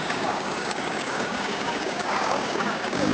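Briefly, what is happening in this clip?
City street traffic noise with people talking nearby.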